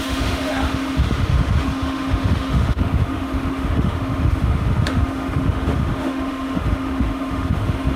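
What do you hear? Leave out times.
Portable induction cooktop humming steadily under its cooling fan while vegetables are tipped into the hot pan and stirred, with the wooden spatula scraping and knocking against the pan.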